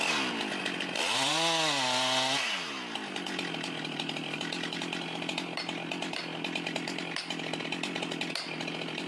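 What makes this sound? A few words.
chainsaw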